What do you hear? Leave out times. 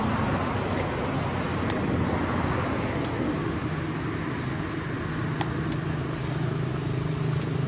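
A motor engine running steadily.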